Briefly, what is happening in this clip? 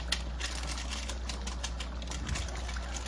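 Pork igado sauce with vinegar simmering uncovered in a wok, making quick, irregular light pops and crackles over a steady low hum.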